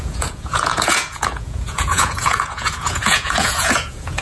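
A slim cardboard makeup-brush box being opened and the capped brush slid out: a series of light clicks, taps and scrapes of cardboard and plastic.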